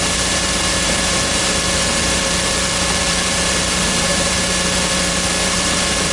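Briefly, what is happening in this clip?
Steady hiss with a constant electrical hum and no other sounds: recording noise, with nothing from the scene audible.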